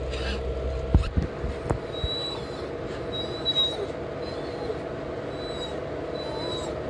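Car driving on a country road: steady road and engine noise inside the cabin, with short high chirps about once a second from about two seconds in.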